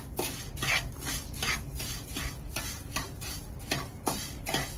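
A spoon stirring semolina as it roasts in ghee in a pan, scraping the pan in regular strokes about two to three times a second.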